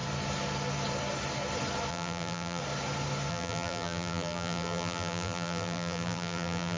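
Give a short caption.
Volute screw press sludge dewatering machine running: a steady low electric drive hum over mechanical noise.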